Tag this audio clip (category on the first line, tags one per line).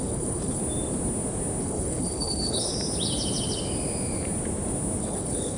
Soundscapes > Nature
wind
field-recording
birds
cicadas